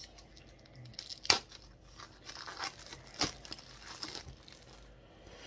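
Plastic seal being torn off the top of a Funko Soda collectible can, crinkling, with two sharp clicks, one about one and a half seconds in and another about two seconds later.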